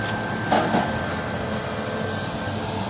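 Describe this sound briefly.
XCMG concrete pump truck's diesel engine running at a steady idle.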